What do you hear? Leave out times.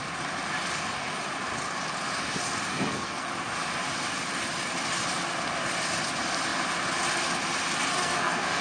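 Krone BiG X 1180 forage harvester chopping maize under load: a steady engine drone with a whine and the hiss and rush of chopped crop blown from the spout, with a tractor running alongside. It grows steadily louder.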